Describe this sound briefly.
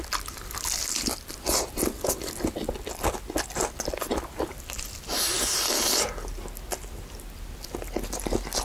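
Close-miked eating sounds.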